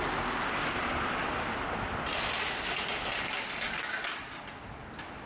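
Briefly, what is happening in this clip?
Road traffic: car tyre and engine noise swells as a car passes close.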